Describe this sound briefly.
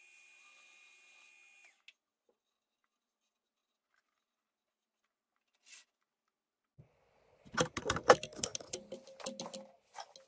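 Wood lathe workshop work on a turned bowl.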